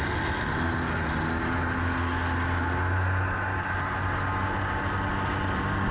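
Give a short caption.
Honda FL350 Odyssey buggy's single-cylinder engine running under way, its note shifting with the throttle.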